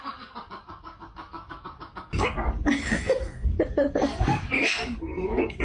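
A person laughing in quick pulses that slow and fade; then, from about two seconds in, a small kitten gives a rapid run of short, loud mews and cries.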